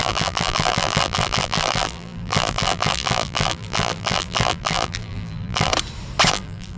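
Krytac Trident MK2 SPR airsoft electric rifle firing close up: two strings of about ten quick shots each, about five a second, then two single shots near the end.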